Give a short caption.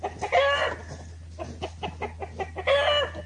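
Chickens squawking.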